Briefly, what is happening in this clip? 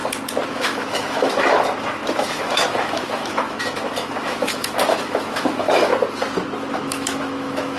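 Husky puppies scuffling over a rope toy on a hard floor: irregular sharp clicks and taps of claws and the toy, with a few short louder bursts, over a steady low hum.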